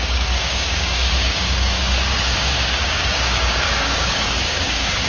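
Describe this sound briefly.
Steady heavy rain falling on trees and a wet paved path.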